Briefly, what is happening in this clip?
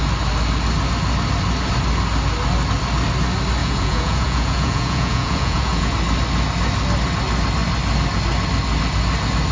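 Supercharged 598 cubic-inch big-block V8 marine engine idling steadily, heard up close with the engine hatch open.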